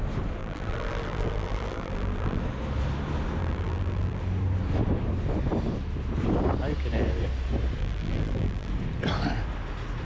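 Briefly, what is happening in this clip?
Wind buffeting the camera microphone as a steady low rumble, with road traffic in the background.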